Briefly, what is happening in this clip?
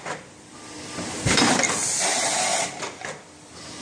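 Automatic tube filling and sealing machine running through its cycle.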